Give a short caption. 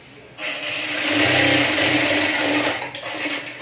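Table-mounted electric sewing machine running a seam through blouse fabric.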